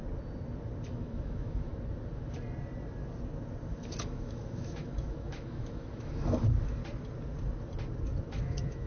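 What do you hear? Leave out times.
Road and engine noise inside a car driving at speed, a steady low rumble with faint scattered clicks and rattles.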